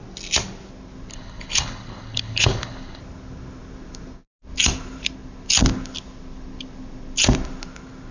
Sound effects > Objects / House appliances
Fire, Lighter, Flint, Flicking, Sparking
Recorded with a Tascam DR-05X. Thank you!
Flint, Gas, Fire, Flicking, Light, Lighter, Sparking